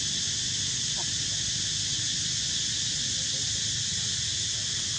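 Steady high-pitched hiss of an insect chorus, with a low rumble underneath and a couple of faint short squeaks, one about a second in and one around the middle.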